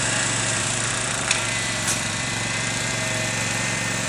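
Garden tractor engine running at a steady, even speed while it pushes snow with a front blade.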